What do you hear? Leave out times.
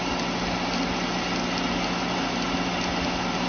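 Air fryer's fan motor running with a steady hum.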